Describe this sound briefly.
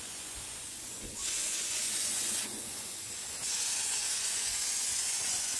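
Compressed-air hopper spray gun (crépi gun with a 6 mm nozzle) spraying a cork-and-glue mix.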